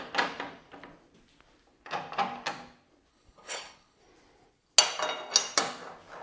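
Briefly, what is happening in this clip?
Metal clanks, clicks and knocks as the old table-saw fence is handled, clamped and adjusted on the saw's cast-iron table.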